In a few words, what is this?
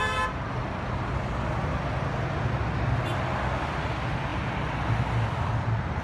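traffic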